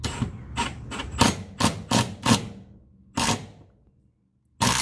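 Ratcheting box-end wrench clicking as it tightens a chock-mounting bolt: a run of about a dozen short clicks over two and a half seconds, then one more a second later. A short loud rush of noise breaks in near the end.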